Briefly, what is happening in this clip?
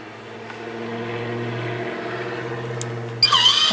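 MaxxAir roof vent fan in a van ceiling, tested on its remote.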